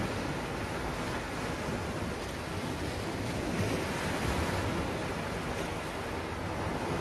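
Sea waves breaking and washing over a rocky shore: a continuous rush of surf, swelling a little about halfway through.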